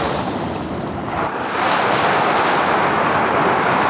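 Small waves washing onto a sandy beach, the surf ebbing about a second in and swelling again as the next wave comes in.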